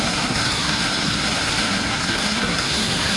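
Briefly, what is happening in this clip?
AgustaWestland HH-101A Caesar helicopter running on the ground with its main rotor turning: its three turboshaft engines and rotor give a steady rush with a constant high turbine whine.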